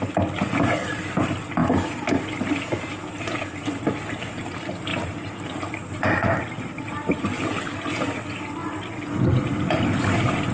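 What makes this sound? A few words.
stirring pot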